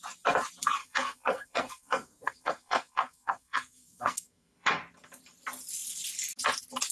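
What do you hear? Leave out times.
Chef's knife chopping white beech mushrooms on a cutting board, in quick runs of sharp knocks.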